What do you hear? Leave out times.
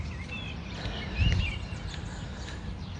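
Small birds chirping and calling in the trees over a steady low outdoor rumble, with a few sudden knocks.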